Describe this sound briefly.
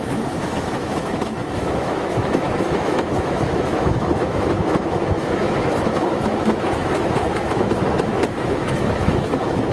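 Steam-hauled heritage passenger train running at speed, heard from an open carriage window: a steady rumble with the wheels clattering over the rail joints.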